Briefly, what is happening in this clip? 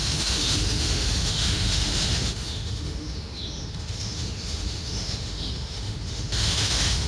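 Plastic oven bag crinkling and rustling as it is handled, in two stretches.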